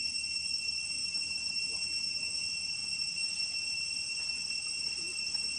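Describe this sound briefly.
Cicadas droning steadily at a high pitch.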